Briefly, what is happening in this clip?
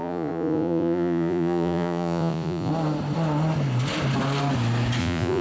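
Rally-prepared Maruti Gypsy's engine revving hard as it is driven flat out on a loose dirt stage. The pitch climbs and drops through several gear changes, with tyres scrabbling on gravel.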